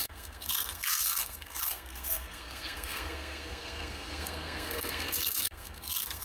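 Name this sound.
chips crunching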